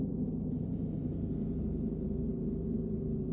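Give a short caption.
A 39-inch Nepalese wind gong ringing with a dense, sustained shimmer of overlapping low tones and a slow throbbing pulse underneath.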